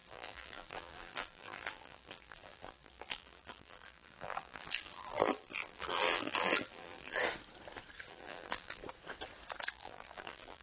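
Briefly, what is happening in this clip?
Close-miked chewing of sticky-rice zongzi, with wet mouth sounds and many short clicks, and louder bursts of chewing now and then.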